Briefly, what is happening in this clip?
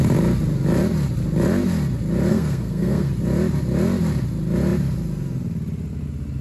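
Harley-Davidson Night Rod's 1250 cc V-twin through Vance & Hines exhausts, just started and idling steadily.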